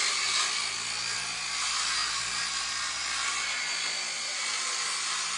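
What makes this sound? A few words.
circular saw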